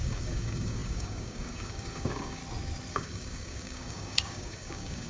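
Linguiça sausages sizzling steadily on a grill, with a few sharp clicks of a knife and grill fork on a wooden cutting board as a grilled sausage is cut in half.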